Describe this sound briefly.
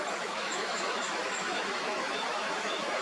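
Mountain stream rushing steadily over rocks, with faint high chirps scattered over the water noise.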